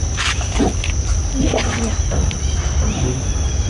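Steady high-pitched insect drone from crickets or cicadas, with a brief rustle about half a second in and a few faint, short calls or voices scattered through.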